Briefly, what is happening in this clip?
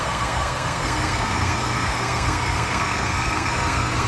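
Steady low hum with an even hiss over it, like a motor or machine running, with no separate events.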